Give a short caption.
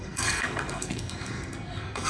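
A spoon stirring a pot of thick mutton curry, scraping and clinking against the pot about half a dozen times.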